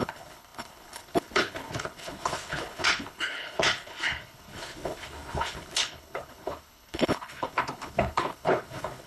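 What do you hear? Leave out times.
Scattered sharp clicks and knocks of a wooden cabinet door and its metal European cup hinges being fitted and adjusted with a hand screwdriver.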